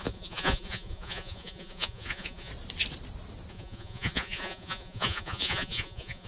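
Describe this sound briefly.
Hands working glossy slime.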